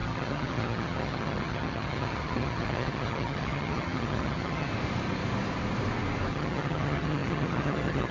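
Scania P310 fire truck's diesel engine running and road noise heard from inside the cab as it drives through traffic, getting a little louder toward the end.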